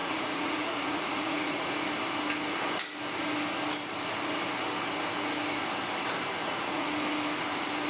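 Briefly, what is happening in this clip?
Metal shaper running and taking a cut across the angle plate's seat with a single-point tool.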